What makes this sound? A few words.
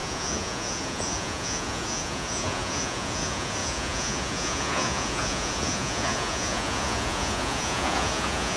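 insect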